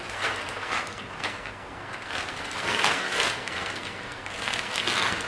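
Plastic wrapping around a telescope tube rustling and crinkling softly as the tube is handled, swelling a few times.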